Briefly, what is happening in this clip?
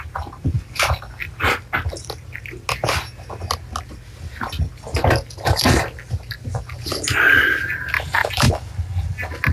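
Kittens scrabbling and tussling in a corrugated-cardboard scratcher bowl: irregular scratches, rustles and soft knocks.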